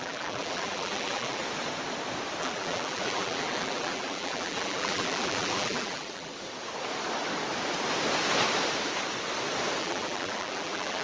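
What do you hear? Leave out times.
Sea waves breaking and washing up the shore.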